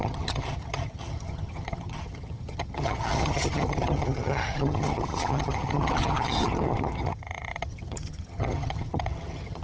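Gear being handled in a kayak: scattered clicks and knocks, and cloth rustling as a sleeve brushes across the camera, over a steady low rumble.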